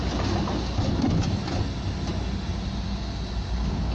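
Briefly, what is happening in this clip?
Rear-loading refuse truck running steadily with its hydraulics working, as a plastic wheelie bin is rolled up and raised by the bin lifter, with scattered knocks and rattles.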